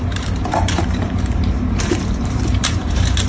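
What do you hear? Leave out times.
Scattered light clicks and clatter of hard plastic toy train-track pieces and a small toy car being handled and knocked together.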